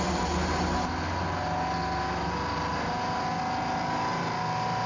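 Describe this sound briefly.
Terex wheel loader's diesel engine working under load, heard from inside the cab as the machine crushes scrap cars, with a steady high whine that drops out briefly a few times.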